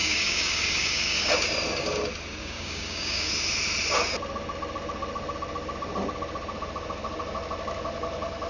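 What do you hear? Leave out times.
3D printer running.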